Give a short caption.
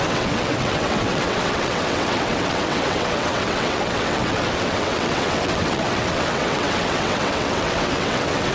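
Waterfall rushing: a loud, steady roar of falling water that does not change.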